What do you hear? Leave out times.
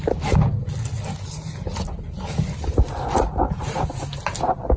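Hands squeezing and kneading margarine into flour dough in a plastic bowl: irregular squishes and taps.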